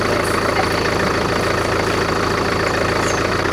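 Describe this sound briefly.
A motor running steadily throughout.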